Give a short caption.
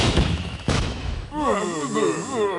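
Police sirens wailing and warbling.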